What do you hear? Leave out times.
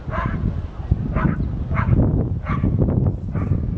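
A dog barking.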